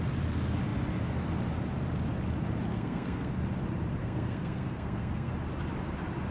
A busy intersection beside main transport hub
Docklands VIC, Australia